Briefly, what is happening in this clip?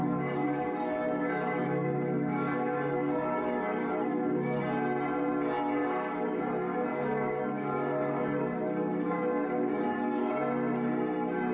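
Full peal of church bells: several swinging bells ringing together, their strikes overlapping in a dense, steady clangour with long sustained tones.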